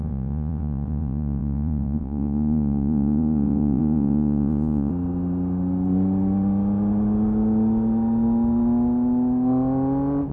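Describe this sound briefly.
2023 Yamaha MT-09's 890 cc inline three-cylinder engine through a LeoVince LV Race full exhaust, under way.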